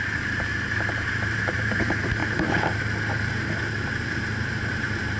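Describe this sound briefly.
Small air taxi's propeller engine droning steadily, heard from inside the cabin, with a few brief knocks.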